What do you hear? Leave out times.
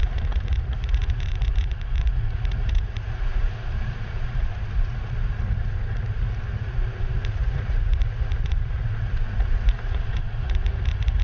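Audi car driving on a snow-covered ice track, heard through a camera mounted on the outside of the car. Heavy wind rumble on the microphone covers the engine and the tyres running through snow, with scattered small clicks throughout.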